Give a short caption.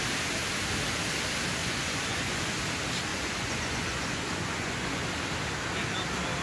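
Steady, loud rush of wind buffeting the microphone.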